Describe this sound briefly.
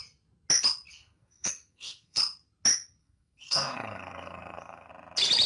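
Fischer's lovebird chattering in a long rapid rattle (ngekek).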